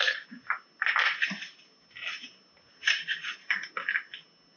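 Hard plastic parts of a snowmobile magnetic tether kit being handled and fitted together by hand: irregular bunches of small clicks, taps and rattles, about one bunch a second.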